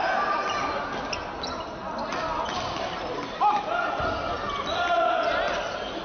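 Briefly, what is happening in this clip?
Sports shoes squeaking on a wooden indoor court floor, many short squeals overlapping, with sharp racket hits on the shuttlecock.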